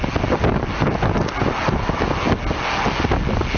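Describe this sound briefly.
Wind buffeting the microphone of a bicycle-mounted camera while riding at speed, a loud rumbling rush, mixed with the noise of road traffic passing in the adjacent lanes.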